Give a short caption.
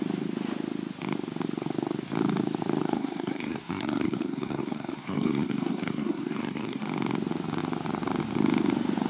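Domestic tabby cat purring softly and continuously.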